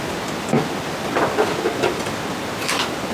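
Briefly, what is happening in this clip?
Spoons clinking and scraping in glass soup bowls.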